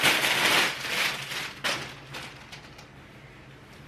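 Clear plastic packaging bag crinkling and rustling as it is pulled open and a quilted jacket is drawn out. The crinkling is loud for about two seconds, with a sharp snap near the middle, then dies down to faint handling.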